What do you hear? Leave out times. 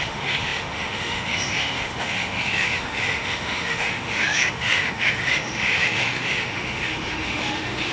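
A flock of water birds calling continuously, many short calls overlapping.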